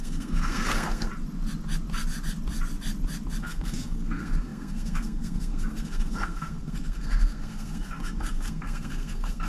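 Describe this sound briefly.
Kelp Green Prismacolor Premier coloured pencil shading on colouring-book paper: a steady run of quick, small scratching strokes.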